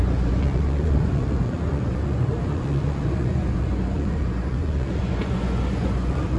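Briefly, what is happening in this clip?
A steady, loud low rumble under the indistinct voices of a crowd.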